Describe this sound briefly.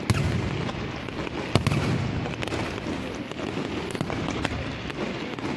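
Aerial fireworks shells bursting overhead.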